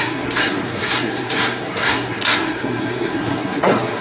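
Wooden pepper mill grinding, six short rasping twists about twice a second, followed near the end by a single sharp knock.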